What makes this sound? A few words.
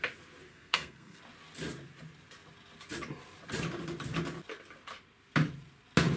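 wrench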